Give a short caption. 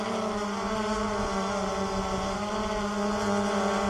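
DJI Phantom 2 quadcopter hovering close by: its four electric motors and propellers make a steady buzzing hum whose pitch wavers slightly as it holds position.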